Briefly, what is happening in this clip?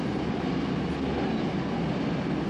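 Busan Metro Line 3 train running through a tunnel: a steady rumble of wheels and running gear.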